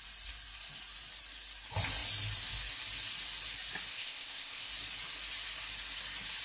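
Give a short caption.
Hot vegetable oil with garlic-pepper paste sizzling in a frying pan.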